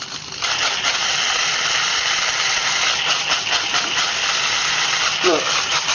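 Bamix hand blender running in its polycarbonate dry-chopper bowl, the blade grinding whole spices (star anise, fennel seeds, white peppercorns, cardamom and coriander seeds) into a fine powder: a steady, rattling whir that grows louder about half a second in.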